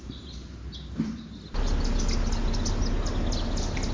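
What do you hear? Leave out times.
Outdoor ambience with many small birds chirping in quick, short high notes over a low steady rumble.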